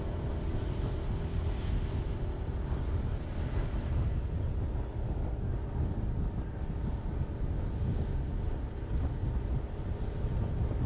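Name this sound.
vehicle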